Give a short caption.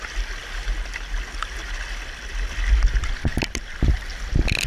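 Steady rush of a fast-flowing river, with two stretches of close splashing and knocking against the microphone.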